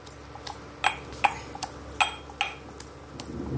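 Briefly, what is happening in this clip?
A metal pestle pounding garlic cloves in a steel bowl.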